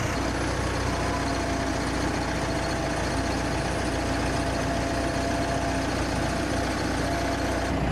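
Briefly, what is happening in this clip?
Telehandler's diesel engine running steadily, a constant humming tone over a low rumble.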